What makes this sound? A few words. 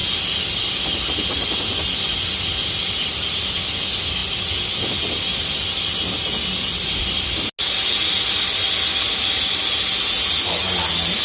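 frying food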